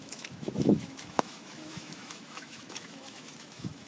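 Small boots stepping through slushy snow, with scattered sharp clicks and a brief low rustle about a second in.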